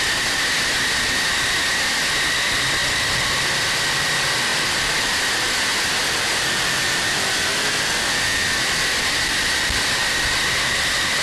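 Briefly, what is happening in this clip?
Big-block Chevrolet V8 of a dirt modified race car at racing speed, heard from a camera mounted on board. The engine and wind make a loud, steady noise that overloads the microphone, with a high steady whine on top.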